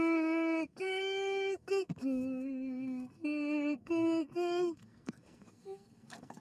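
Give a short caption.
A voice singing a short tune of about seven held notes.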